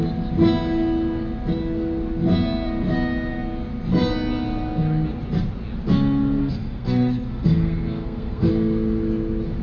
Commemorate the Tiananmen Incident., Sony PCM D50 + Soundman OKM II
台北市 (Taipei City), 中華民國, June 2012